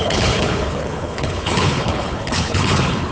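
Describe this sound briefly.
Ball play in a sports hall.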